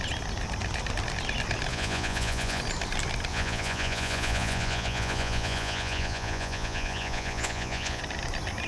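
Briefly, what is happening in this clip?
Outdoor ambience.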